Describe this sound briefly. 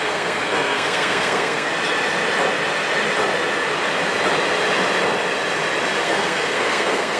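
Freight train of loaded two-tier car-carrier wagons rolling past at steady speed, a continuous dense wheel-on-rail noise with a faint high squeal from the wheels.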